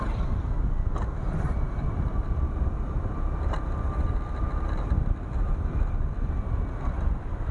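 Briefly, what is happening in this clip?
Motorcycle on the move, its engine and the wind rush running steadily.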